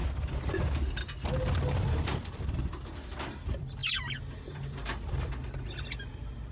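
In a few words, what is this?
parrot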